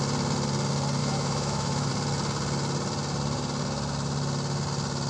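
Mahindra tractor's diesel engine running steadily under load, driving a rear rotary tiller through wet, muddy field soil.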